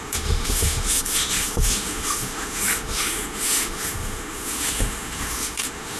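Cloth wiping a whiteboard clean in repeated rubbing strokes, with a few light knocks.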